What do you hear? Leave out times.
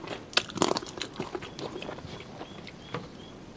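Close-miked chewing and biting of chicken-feet satay, with many sharp, irregular crunches and wet mouth clicks.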